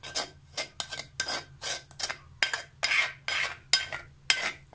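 Metal spoon scraping around a mortar, gathering up freshly ground mint and green chili chutney: a quick series of short rasping scrapes, two or three a second.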